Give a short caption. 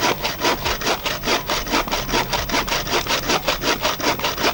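Handmade bucksaw cutting through wood in quick, even back-and-forth strokes.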